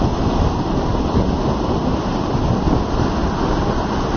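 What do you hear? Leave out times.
Ocean surf breaking close in and washing up the sand: a loud, unbroken rush of water noise.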